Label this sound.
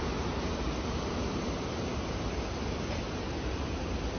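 noise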